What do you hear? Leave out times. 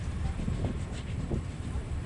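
Steam-hauled heritage train running along the track, heard from a carriage: a steady low rumble of wheels on rails with wind noise, and a few irregular short knocks.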